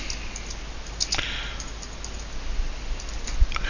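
Computer keyboard being typed on: a short phrase entered as a run of separate light key clicks.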